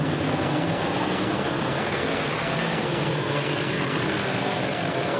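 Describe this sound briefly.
Engines of 358 Modified dirt-track race cars running loud and steady, with voices talking close by over the engine noise.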